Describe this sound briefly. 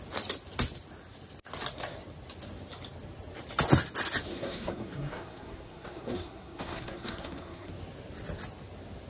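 Close-miked eating sounds: a person chewing paratha.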